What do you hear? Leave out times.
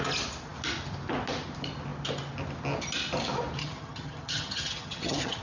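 Razor blade cutting along the old rubber weather seal of a Toyota Land Cruiser 80-series tailgate glass while the seal is pulled back: faint, irregular short scrapes and clicks.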